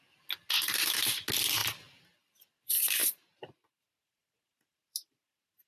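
A deck of tarot cards being shuffled by hand: a burst of rapidly flicking cards lasting about a second from just under a second in, then a shorter burst around three seconds in, with a few light clicks of card handling.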